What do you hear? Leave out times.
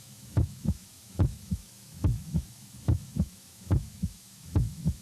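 A heartbeat: steady double thumps (lub-dub), about seventy beats a minute, deep and low.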